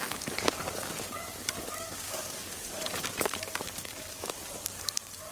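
Crunching and snapping of leaf litter and brush underfoot as someone walks through snowy undergrowth. From about a second in, a pack of beagles bays faintly in the distance, short repeated notes running a rabbit.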